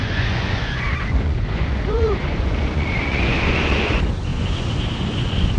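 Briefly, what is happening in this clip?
Wind from a tandem paraglider's flight rushing and buffeting over the camera's microphone.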